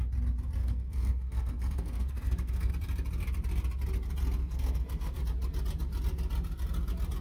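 A 5.3-litre V8 pickup engine with an aggressive BTR Stage 4 truck cam and long-tube headers idles steadily. Its exhaust runs as a deep, rapid pulsing with no revving.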